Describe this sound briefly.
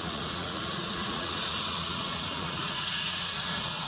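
Twin IAE V2500 jet engines of an Airbus A320-232 at takeoff thrust during the runway roll. The steady jet noise grows steadily louder as the airliner accelerates toward and past the listener.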